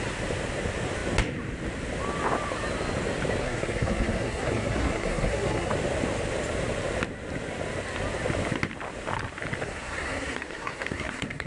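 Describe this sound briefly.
Fireworks.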